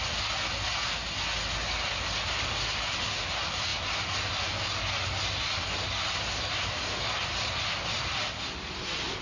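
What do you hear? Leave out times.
A handheld bristle scrub brush scrubbing a wet, soap-foamed rug in quick repeated strokes, a steady scratchy rubbing.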